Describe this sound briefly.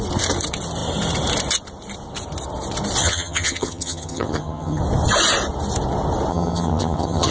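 Blue painter's tape being pulled and torn off the roll and pressed down, in crackling rips and scrapes.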